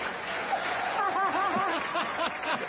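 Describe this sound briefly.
Studio audience laughing and clapping, with loud, repeated laughter from people near the microphone over the steady patter of applause.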